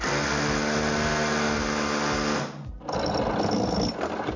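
Cordless SDS rotary hammer drill boring through a brick wall, running steadily for about two and a half seconds and then stopping. A quieter, muffled noise with faint high tones follows.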